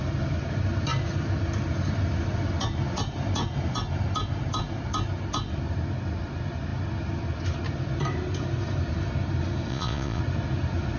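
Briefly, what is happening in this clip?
Cassava chips frying in hot oil, stirred with a metal ladle that clicks and scrapes against the pan again and again, over a steady low hum.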